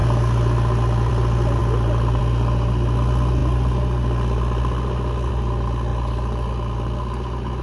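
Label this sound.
backhoe engine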